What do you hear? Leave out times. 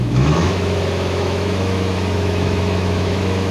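Engine running steadily at raised revs to power a container side loader's hydraulics.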